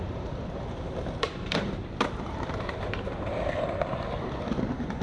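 Skateboard wheels rolling over rough pavement, with several sharp clacks of the board popping and landing around one and a half seconds in and again near the end, and the board scraping against a concrete ledge.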